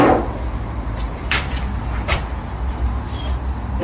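A short handling clatter at the very start, then two faint clicks, over a low steady room hum.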